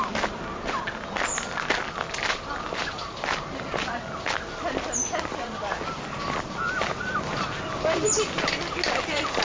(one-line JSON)
{"title": "Riverside Walk by Hammersmith Bridge, London, UK", "date": "2016-08-18 10:53:00", "description": "Walk along the Riverside Path by the River Thames in Hammersmith / Barnes. Sounds of walking, water and other birds, walkers, human conversation, bicycles, light aircraft. Recorded on Zoom H5 with built-in stereo mics.", "latitude": "51.49", "longitude": "-0.23", "altitude": "6", "timezone": "GMT+1"}